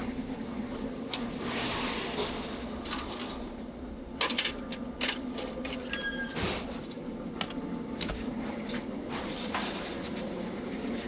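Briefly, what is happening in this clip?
Busy commercial kitchen at work.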